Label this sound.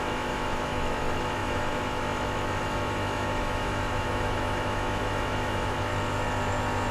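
espresso machine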